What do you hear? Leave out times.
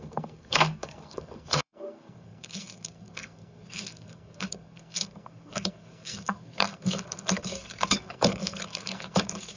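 Hands squeezing, stretching and kneading slime: wet squelching with a stream of sharp air-bubble pops and crackles.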